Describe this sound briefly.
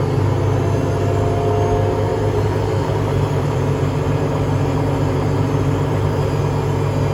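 Hotpoint Aquarius WMA32 washing machine on a test spin, its drum spinning at speed. The motor and drum give a steady low hum with a higher steady tone over it.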